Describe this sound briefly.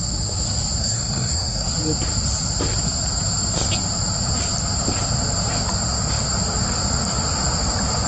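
Steady chorus of insects, two high-pitched continuous buzzing tones.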